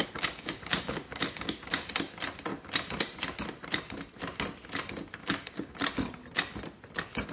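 3-ton hydraulic floor jack being pumped by its handle: quick metallic clicks and clacks, several a second, as the saddle rises to maximum extension. The replacement hydraulic ram unit is lifting properly, so the repair has worked.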